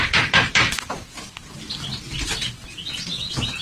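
A pigeon loft: a quick run of sharp clatters in the first second, then faint bird chirping.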